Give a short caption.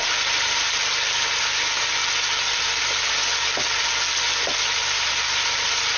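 Bacon frying in a pot, a steady sizzle.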